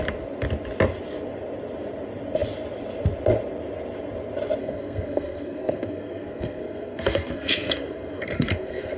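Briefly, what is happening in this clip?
Unpacking and handling noises: scattered clicks and knocks as a plastic IPL hair-removal device, its foam packing and its charger are picked up and set down on a table.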